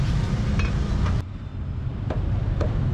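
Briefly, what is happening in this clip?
Steady rumble of street traffic.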